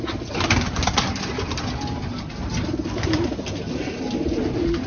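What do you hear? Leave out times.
Racing pigeons cooing in a loft.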